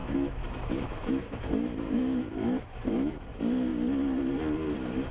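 Enduro dirt bike engine revving hard as it is ridden, the revs climbing and dropping again and again.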